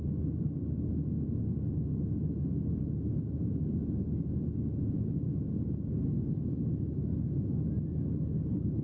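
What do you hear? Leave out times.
Steady low rumble of a Boeing 737's jet engines and rushing air, heard inside the passenger cabin during the climb after takeoff.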